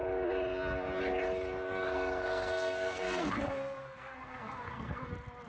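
Rally car coming flat out with its engine held at high revs, a steady high-pitched note with brief small dips about half a second and a second in. About three seconds in it passes close by and the pitch drops sharply, then fades as the car goes away.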